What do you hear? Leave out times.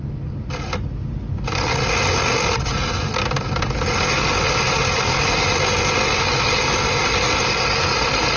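Small electric motor of a converted 1/24 slot car whirring as it spins the rear wheel against a razor knife that is trimming the wheel's plastic rim, used like a makeshift lathe.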